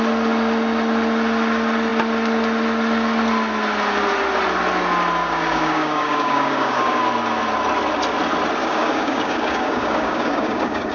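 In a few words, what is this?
planer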